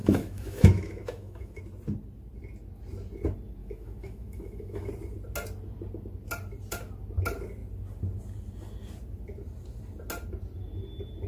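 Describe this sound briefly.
Handling of a metal impulse bag sealer.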